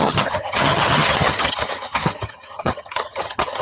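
Packaging being handled, crinkling and rustling with an irregular run of small crackles and clicks, one sharper click about three quarters of the way through.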